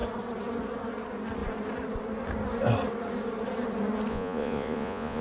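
Many bees buzzing in a steady, droning hum, with a few faint knocks.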